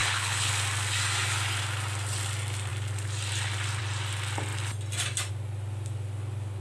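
Dosa batter sizzling on a hot iron tawa as it is poured and spread in circles with a steel ladle scraping over the pan. A few sharp clicks of the ladle come about four and a half seconds in, after which the sizzle is quieter.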